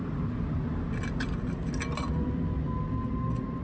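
Steady low engine rumble, with a few light clicks and taps between one and two seconds in, and a faint thin tone that starts about halfway through.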